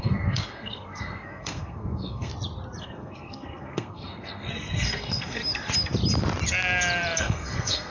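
A single wavering bleat from a farm animal, lasting under a second, about six and a half seconds in, over scattered short high chirps.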